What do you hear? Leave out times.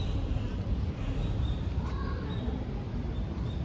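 Steady low background noise with a few faint, short bird calls.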